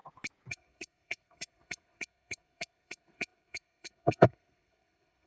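Light clicks in an even series, about three a second, for roughly four seconds, then a louder double click and one more click near the end, typical of a computer mouse or pen being worked at a desk.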